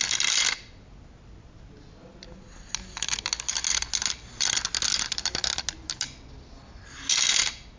bonifazius, bürknerstr. - abacus
16.02.2009 14:15 alter abakus aus draht und holz / old abacus made of wires and wood